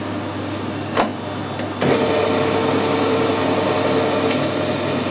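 A click about half a second in, then a metal lathe with a collet chuck is switched on about one and a half seconds in, spinning up with a short rising whine and then running steadily with a hum.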